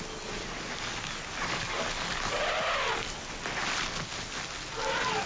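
African elephant calf calling twice with short, breathy moo-like calls, the louder one about two and a half seconds in and a shorter one near the end.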